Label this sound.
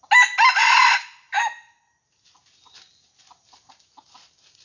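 rooster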